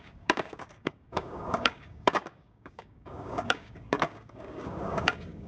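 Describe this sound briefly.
Skateboard trick attempted over and over on asphalt: many sharp tail pops and the board clacking down onto the pavement, with wheels rolling in between. These are attempts at a late shove-it that keeps failing to land.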